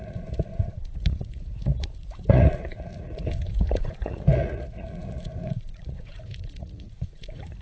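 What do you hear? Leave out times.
Muffled underwater sound through a camera housing: water rushing and sloshing over the case.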